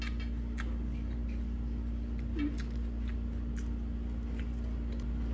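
Sparse, faint clicks and light scrapes of a metal butter knife working in a jar of chunky peanut butter, over a steady low hum.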